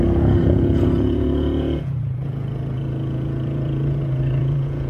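Engine of a moving road vehicle running steadily; about two seconds in, its note drops and gets quieter, then holds steady at the lower note.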